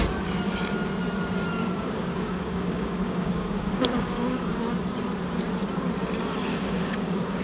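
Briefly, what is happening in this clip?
Carpathian honeybees buzzing in a steady hum around an open hive.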